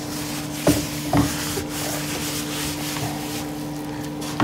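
Gloved hands rubbing dry barbecue rub into a raw beef brisket on a plastic cutting board: a faint, uneven rasping of the glove over the spice-coated meat, with a few light taps.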